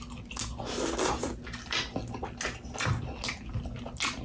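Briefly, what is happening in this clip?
Close-miked chewing and biting as a man eats pork with his fingers: wet mouth sounds with irregular short clicks and smacks.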